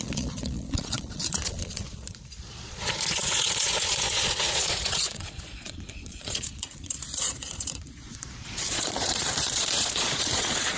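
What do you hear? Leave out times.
Camp-cooking handling noises.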